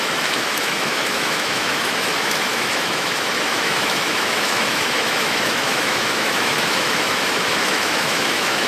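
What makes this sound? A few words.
rain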